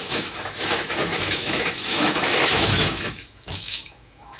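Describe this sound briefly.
Handling noises at a workbench.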